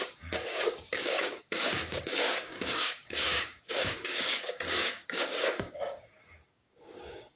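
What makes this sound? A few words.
rubbing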